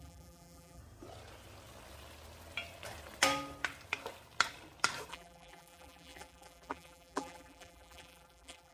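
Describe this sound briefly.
Squid simmering in sauce in a wok, with a low, steady sizzle.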